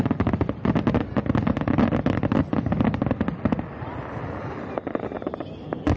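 Aerial fireworks exploding in rapid succession: a dense volley of sharp cracks and bangs for about four seconds, a short lull, then another rapid volley near the end.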